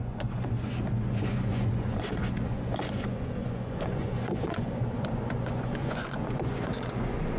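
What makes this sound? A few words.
hand tools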